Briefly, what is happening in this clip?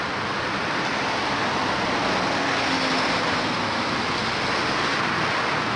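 Steady road traffic noise.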